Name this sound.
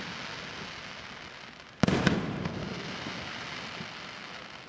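fireworks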